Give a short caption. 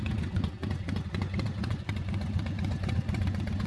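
The 2004 American Ironhorse Texas Chopper's carbureted 111 cubic inch S&S V-twin idling steadily through its Vance & Hines exhaust.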